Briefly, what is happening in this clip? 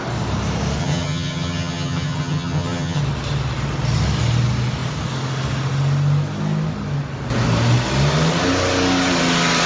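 Supercharged GM 3800 Series 3 L32 V6 with an M90 blower and a Comp Cams camshaft, running on an engine dyno. It idles, revs up and down.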